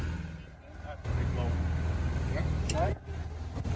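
Boat engine running with a steady low drone under indistinct voices; the drone dips away briefly about a second in and again near three seconds.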